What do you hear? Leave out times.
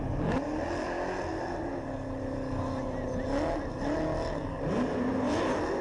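Car engines revving hard.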